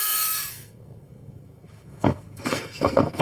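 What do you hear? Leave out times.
A sliding mitre saw runs and cuts through a walnut block.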